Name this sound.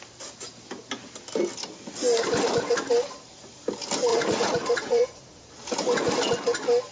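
lawn mower engine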